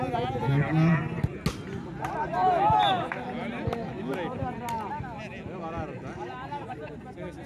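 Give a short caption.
Volleyball players and spectators shouting and calling out over one another. A few sharp smacks come through, typical of hands striking the ball.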